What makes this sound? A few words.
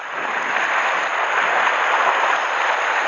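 sea waves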